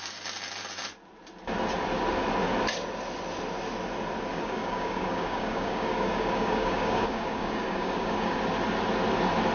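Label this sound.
welder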